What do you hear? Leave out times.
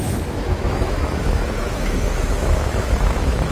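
Steady rush of road traffic going by, with no break or sharp sound.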